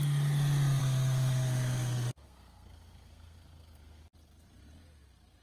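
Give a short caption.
Mahindra Thar 4x4's engine revving hard under load as it climbs a steep sandy slope.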